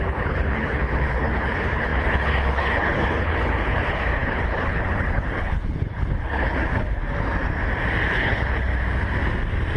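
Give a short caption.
Steady road-traffic noise from engines and tyres on a busy multi-lane avenue.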